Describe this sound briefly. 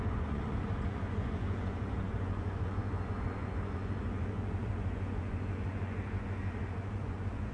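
Diesel freight locomotives running as the train moves by.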